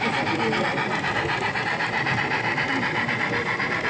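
Model freight train running past on the layout's track, its wagons' wheels making a rapid, even clicking clatter.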